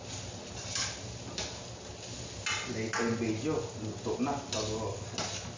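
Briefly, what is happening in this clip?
A cooking utensil scrapes and knocks against a frying pan in repeated strokes as food is stir-fried, with a steady sizzle of hot oil underneath.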